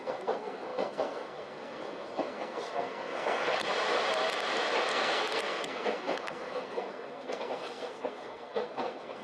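KiHa 40 diesel railcar running along the track, heard from inside the car: a steady running noise with irregular clicks and knocks from the wheels and rails, louder for a couple of seconds near the middle.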